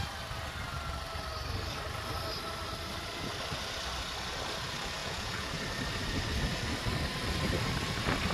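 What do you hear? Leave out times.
Motorcycle engine running while the bike is ridden, with wind rumbling on the microphone. The engine note sinks slowly.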